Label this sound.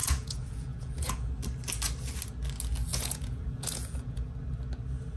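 plastic packaging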